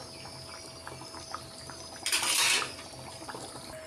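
Egg kulambu simmering in a stainless steel pan, with soft bubbling and small ticks. About two seconds in, a metal ladle scrapes against the pan for under a second; this is the loudest sound.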